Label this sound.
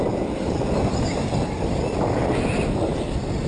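RC car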